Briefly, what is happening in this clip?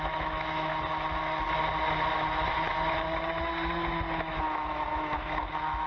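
Onboard sound of a Miss Geico RC catamaran running on the water: its electric motor whines, stepping and gliding up and down in pitch several times as the throttle changes, over a steady rush of water and spray.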